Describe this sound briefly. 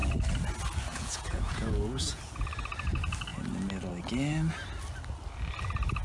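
Frogs calling repeatedly.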